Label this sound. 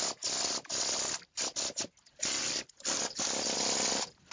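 air chisel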